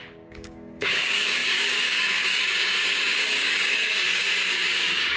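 Personal bullet-style blender running as it blends aloe vera flesh into gel. One burst ends just after the start, and after a pause of about a second the motor runs steadily for about four and a half seconds, then winds down near the end.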